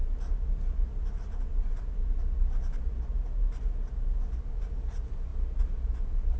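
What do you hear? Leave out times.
Pen writing on paper: a run of short, faint scratching strokes over a steady low hum.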